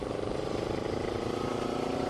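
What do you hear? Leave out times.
Motorcycle engine accelerating, its pitch climbing slowly and its sound growing louder, with wind rumble on the onboard microphone.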